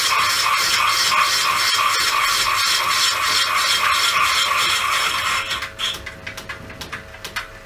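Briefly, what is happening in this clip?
Cutting tool in a milling machine skimming the inside of a belt-driven motorcycle brake drum.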